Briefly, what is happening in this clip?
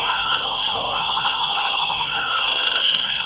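Rapid, repeated animal calls: a dense chattering chorus of short chirps.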